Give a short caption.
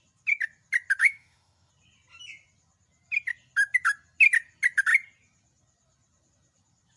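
Yellow-vented bulbul (trucukan) singing.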